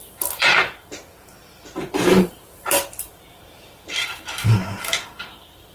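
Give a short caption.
Small crystal stones clicking and clattering as they are picked from a tray and set down on a board: scattered light taps and knocks.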